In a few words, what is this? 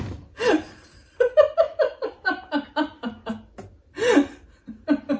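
laughter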